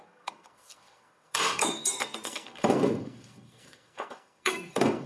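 Hammer striking a steel chisel to drive the hard plastic impeller off the motor shaft of a GE dishwasher pump: several sharp metallic strikes with a brief ring, beginning about one and a half seconds in and coming again about four and a half seconds in.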